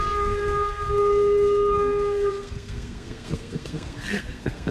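A horn sounding one long, steady single-pitch blast that cuts off a little under three seconds in.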